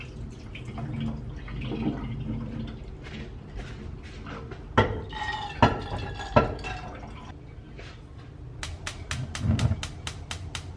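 Barley grains poured from a small metal bowl into a white pot, the bowl clinking against the pot's rim three times with a short ring. Then a gas hob's igniter clicks rapidly, about five clicks a second for two seconds, as the burner is lit.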